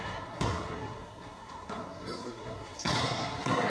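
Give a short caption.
Volleyball being struck during an indoor rally.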